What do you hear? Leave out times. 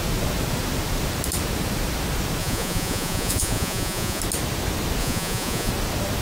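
Computer mouse button clicks: three quick double clicks.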